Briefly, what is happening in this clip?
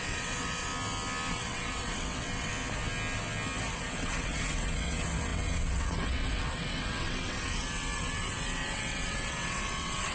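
Electric pet-grooming clipper running with a steady buzz as it shaves through a dog's coat.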